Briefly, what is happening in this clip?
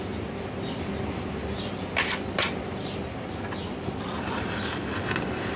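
A few light clicks and knocks from a cast plaster moulding being handled on a workbench.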